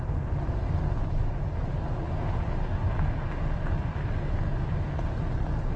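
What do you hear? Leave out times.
Steady low rumble of wind buffeting the microphone while riding a bicycle.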